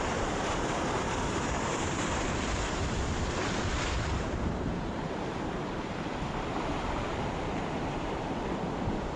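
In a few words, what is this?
ocean surf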